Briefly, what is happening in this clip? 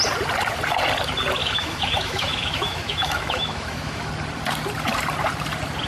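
Shallow river water splashing and sloshing as a wooden spear is jabbed and stirred into it, over the steady trickle of the flowing stream.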